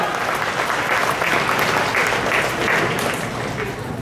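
Audience applauding, thinning out toward the end.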